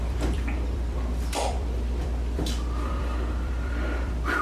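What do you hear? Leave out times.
A man sipping beer from a glass.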